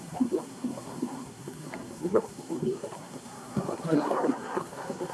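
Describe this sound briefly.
Irregular low knocks and rustling of handling noise on a small wooden fishing boat, with water lapping at the hull and a few sharp clicks.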